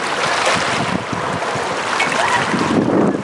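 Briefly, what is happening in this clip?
Wind buffeting a microphone outdoors: a steady rushing with gusts, changing abruptly several times.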